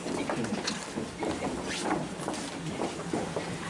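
Indistinct room noise from a gathered group of people: a steady hiss and rustle with no clear voice standing out.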